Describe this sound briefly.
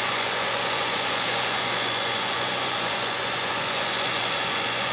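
Auxiliary power unit of a parked Boeing 767-300 freighter running: a steady jet hiss with a high, thin whine over it.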